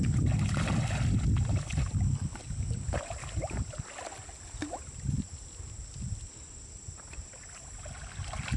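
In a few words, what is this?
fish splashing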